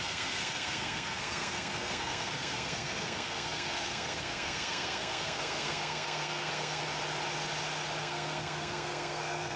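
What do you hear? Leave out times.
Airbus A321 jet engines running at taxi power as the airliner rolls by: a steady rushing noise with a few held whining tones.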